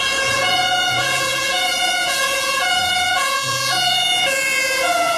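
German fire engine's two-tone siren (Martinshorn) sounding on a call, alternating between a high and a low note about every half second.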